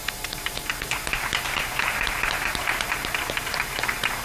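Audience applauding: a small crowd's separate hand claps that swell during the first second or so, then thin out and fade near the end.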